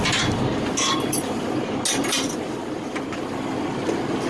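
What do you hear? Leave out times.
A ferry's engine running with a steady low rumble.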